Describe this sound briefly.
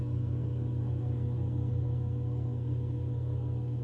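Steady low machine hum with a few faint, steady higher tones.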